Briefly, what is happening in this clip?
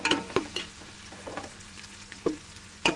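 Metal spoon scraping and knocking against a pressure cooker as minced meat frying in oil is stirred. The strokes come in quick runs with short pauses, over a steady sizzle.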